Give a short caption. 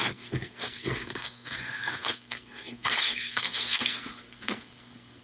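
Paper wrapping and stiff printed fabric panels rustling and crinkling as a taped roll of bag-kit pieces is unwrapped and unrolled by hand.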